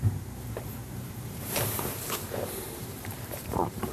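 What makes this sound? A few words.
room tone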